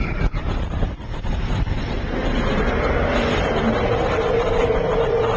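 Roller coaster train rumbling along its track at speed, with a steady whine coming in about halfway through.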